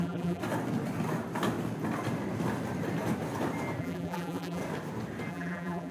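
Miniature resort train, a trackless road train built as a red steam locomotive, running close by on brick paving.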